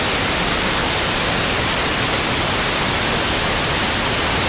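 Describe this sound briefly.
Analog television static: a steady, loud white-noise hiss, strongest in the high end.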